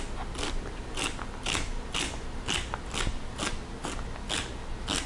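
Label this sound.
knife chopping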